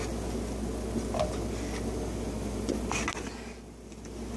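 A few short clicks and taps of a table knife against buttered bread and a plastic plate as butter is spread, over a steady low hum.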